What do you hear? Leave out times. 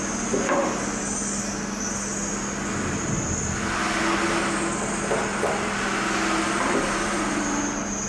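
A few light metallic clicks and scrapes as a screwdriver and crimped cable lugs are worked at a screw terminal block. Under them runs a steady background hum and hiss.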